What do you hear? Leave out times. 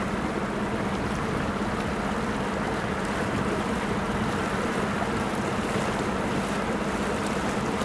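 Drive machinery of a 1918 bascule railway bridge running as the leaf moves.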